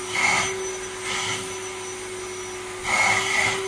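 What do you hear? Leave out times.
Vacuum cleaner running steadily with a constant whine, its hose nozzle worked over a dog's short coat.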